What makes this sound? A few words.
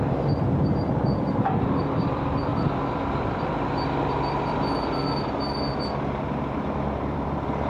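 engine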